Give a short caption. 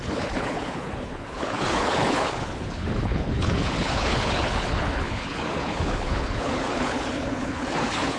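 Small surf waves washing in around a kayak as it is paddled onto a sandy beach, with wind rumbling on the microphone.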